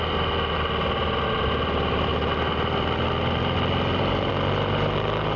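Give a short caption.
AJS 650 CSR parallel-twin motorcycle engine running under way, with wind rushing past.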